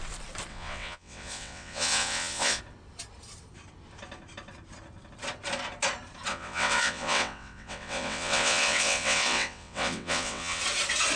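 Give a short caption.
Metal parts of a Winnerwell wood stove clinking, scraping and rattling as they are handled, in several bursts.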